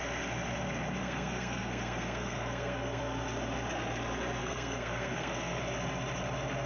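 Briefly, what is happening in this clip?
Kubota U-40 mini excavator's diesel engine running steadily under load, with its hydraulic Kusakarugon brush-cutter head spinning as it shreds tangled vines and brush. The engine note shifts slightly a few times.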